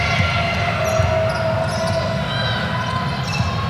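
Basketball dribbled on a hardwood court during play, a run of short knocks over the steady background noise of an indoor arena.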